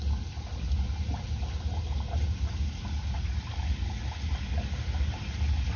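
Shaped dough pastries frying gently in a pot of oil over low heat: faint bubbling with many small scattered crackles over a steady low hum.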